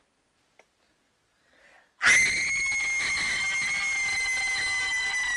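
Teenagers screaming in shock: after about two seconds of near silence with a few faint clicks, one long, steady, high-pitched scream starts and holds for about four seconds.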